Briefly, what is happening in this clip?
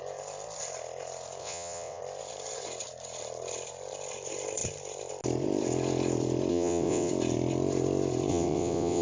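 Backpack brush cutter's small petrol engine running at cutting speed while its metal blade mows through grass and weeds.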